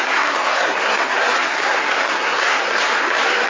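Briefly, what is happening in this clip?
Theatre audience applauding a curtain call.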